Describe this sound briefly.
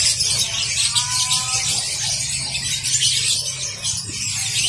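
Many caged songbirds singing and chirping at once, a dense high-pitched chorus of trills and chirps, with a low steady hum beneath.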